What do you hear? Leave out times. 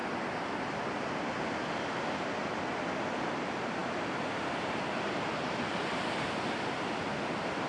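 Ocean surf breaking on a sandy beach: a steady, continuous wash of waves.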